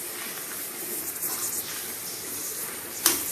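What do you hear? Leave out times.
Dried red chillies frying in hot oil in a small non-stick pan: a steady sizzle that slowly grows louder, with a few sharp clicks of a metal spoon against the pan.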